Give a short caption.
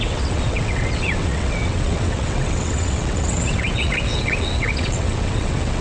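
Wild songbirds calling, with short chirps and quick trills from several birds throughout, over a steady low background rumble.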